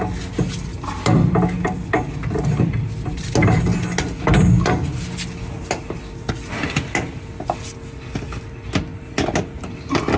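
Heavy metal knocks, clunks and scrapes as a new starter motor is manoeuvred up and seated against the engine, the loudest between about one and five seconds in, followed by lighter clicks and taps as it is handled. A faint steady hum runs underneath.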